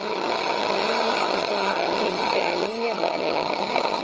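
Weak shortwave AM broadcast on a Sony ICF-2001D receiver: a voice reading Arabic news, half buried in hiss and static, with steady whistle tones from interference running under it.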